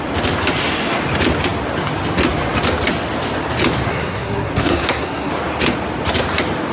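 Automatic hook-hanger box cartoning machine running: a steady mechanical din with frequent sharp clacks, about two or three a second at uneven spacing, and a thin steady high whine.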